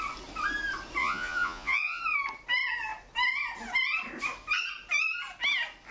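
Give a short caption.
Young boxer puppies whimpering and squealing.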